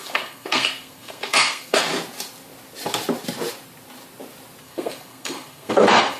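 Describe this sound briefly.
Knocks and clatter of objects being handled in a wooden box on a worktop: about a dozen short, sharp knocks, unevenly spaced.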